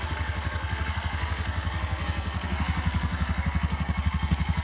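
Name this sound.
motorcycle engine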